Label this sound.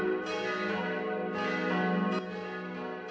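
church bell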